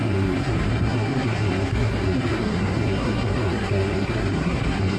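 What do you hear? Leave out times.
Candy 133 washing machine spinning.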